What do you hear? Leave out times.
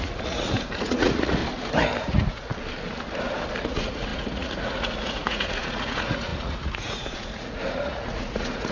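Mountain bike rolling along a dirt singletrack trail: tyre noise on the ground, with the bike rattling and knocking over bumps and roots again and again.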